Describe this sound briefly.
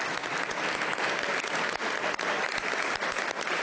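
A roomful of state legislators applauding, many hands clapping at once.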